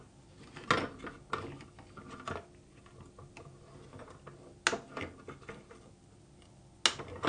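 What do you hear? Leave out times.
Plastic charger and battery casings being taken apart by hand with Torx screwdrivers.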